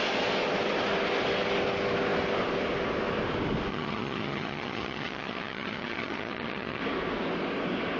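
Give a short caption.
Airbus Helicopters H145 twin-turbine helicopter taking off.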